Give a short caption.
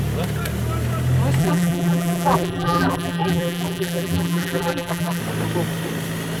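Scattered, distant shouts and calls from players across an outdoor football pitch, over a steady low rumble.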